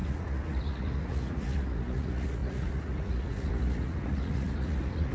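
Outdoor city ambience: a steady low rumble with no distinct event standing out.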